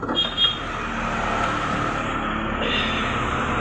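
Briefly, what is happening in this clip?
Plastic back cover of a CRT television being pried off and lifted away.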